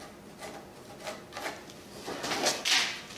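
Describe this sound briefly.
Knocks and clunks of a wooden board being handled on a saw table.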